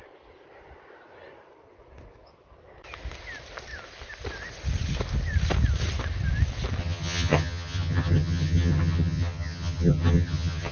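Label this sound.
footsteps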